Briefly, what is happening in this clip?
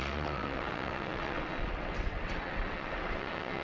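Boeing 777-200ER jet engines running at takeoff thrust: a steady, continuous roar as the airliner rolls, lifts off and climbs away.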